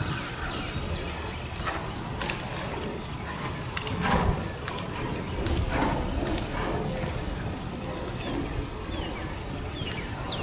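A horse trotting and cantering under saddle on soft sand arena footing: scattered, muffled hoofbeats at an uneven rhythm, over a steady background hiss, with a few short high falling chirps.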